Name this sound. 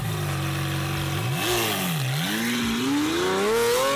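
car exhaust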